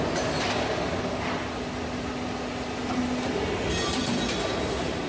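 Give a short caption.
Square downpipe roll forming machine running, the formed sheet-metal pipe feeding out through its rollers: a steady mechanical running noise with a low hum and a few sharp clicks.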